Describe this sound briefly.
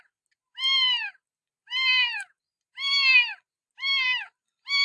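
A very young kitten mewing over and over while being bottle-fed milk.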